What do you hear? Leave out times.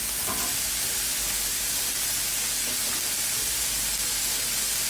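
Chopped kale frying in a pan, a steady sizzle.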